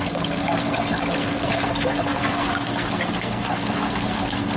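Water running and trickling steadily as the pump inflow fills an aquaponics grow bed, the bed not yet full enough for the siphon to trigger. A steady low hum runs underneath.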